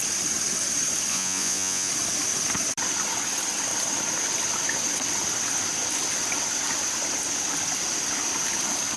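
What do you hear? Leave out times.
Steady forest ambience: a continuous high-pitched insect drone over an even hiss of running water, with a few faint scattered clicks.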